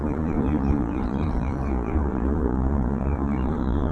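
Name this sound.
jet airliner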